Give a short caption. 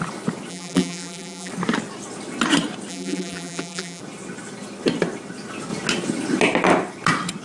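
Needle-nose pliers clicking and scraping inside a jammed Stampin' Up! Bird Builder paper punch as they push its spring-loaded mechanism down. Scattered small clicks.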